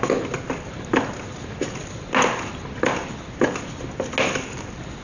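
A wooden spoon stirring sticky bread dough in a plastic mixer bowl, knocking against the bowl in short sharp taps about every half to three-quarters of a second, the loudest about two and a half seconds in.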